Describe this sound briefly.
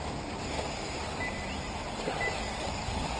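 Electric 1/8-scale RC off-road buggies racing on a dirt track, heard as a steady rushing noise with wind on the microphone.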